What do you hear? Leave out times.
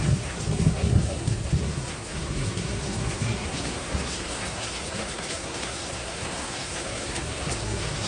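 Heavy rain falling steadily on a rooftop.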